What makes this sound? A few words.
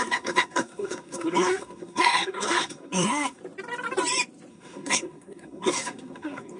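farm animals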